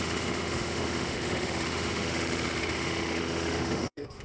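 A motor vehicle's engine running steadily with an even low throb. It cuts off abruptly about four seconds in.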